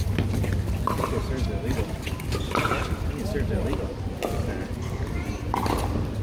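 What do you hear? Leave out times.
Pickleball paddles striking a plastic ball, sharp pops at irregular intervals through rallies, with voices and a low rumble underneath.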